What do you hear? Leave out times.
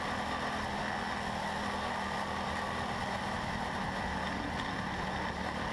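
Quarter midget race car engine running continuously at racing speed, heard from onboard the car as a loud, steady drone.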